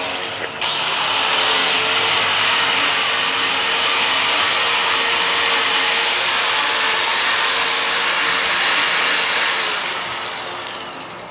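A power tool's motor running at speed with a steady high whine. It dips and quickly speeds up again about half a second in, then winds down over the last couple of seconds.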